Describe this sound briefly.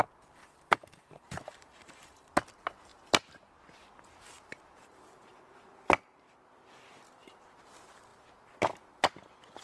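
A small axe splitting kindling on a log chopping block: a series of sharp wooden chops and cracks. Later, split pieces of wood knock together as they are stacked.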